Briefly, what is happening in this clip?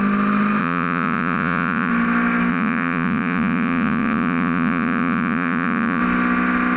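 Aprilia RSV4's V4 engine running at speed, with a steady rush of wind.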